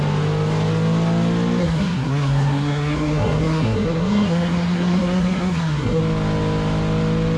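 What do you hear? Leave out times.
Car engine running hard on a race-track lap. Its pitch climbs through each gear and drops sharply at the upshifts, with stretches of falling pitch as it slows.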